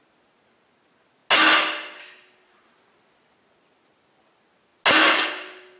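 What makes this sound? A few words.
air pistol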